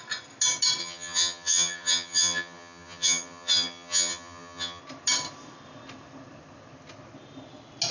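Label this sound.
spoon on glass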